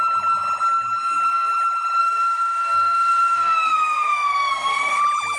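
Fire engine siren sounding one steady high tone with strong overtones, its pitch sagging lower about three and a half to four and a half seconds in and then holding, as the loudness eases near the end.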